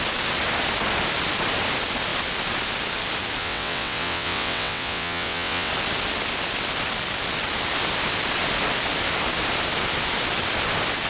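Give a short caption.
Loud, unbroken hiss-like noise from the microphone of a camera mounted on a rider going down a dirt trail. The noise swamps any other sound, which is why the recording is unusable.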